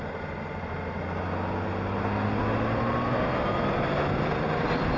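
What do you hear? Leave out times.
Honda Gold Wing motorcycle engine under way, its note rising several times as it accelerates and dropping back in between, with wind rush over the bike growing louder at speed.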